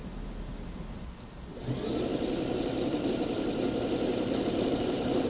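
Electric sewing machine stitching a sleeve seam at a steady speed, starting about one and a half seconds in and stopping just before the end.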